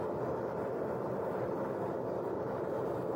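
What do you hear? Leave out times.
A propane torch flame runs with a steady low rush while heating ingot molds.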